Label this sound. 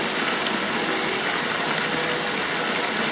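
flowing water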